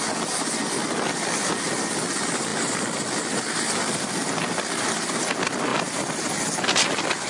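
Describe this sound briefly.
Mil Mi-17 military transport helicopter running close by, its twin turboshaft engines whining and its main rotor beating in a loud, steady roar, with rotor downwash buffeting the microphone. A few brief crackles stand out at intervals.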